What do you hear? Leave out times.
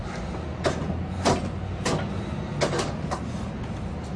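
3 ft steel pry bar working at the lock of an Xpanda steel expanding security gate: scattered metallic knocks and clicks.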